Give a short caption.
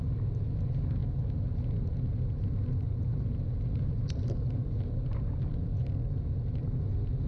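Steady low rumble of a road bike rolling fast on rough asphalt: tyre and road noise mixed with wind on the microphone. A few sharp ticks break through now and then.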